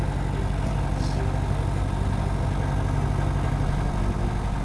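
Piston engine of a Grumman light aircraft idling steadily after start-up.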